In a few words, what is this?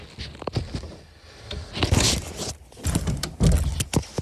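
handling noise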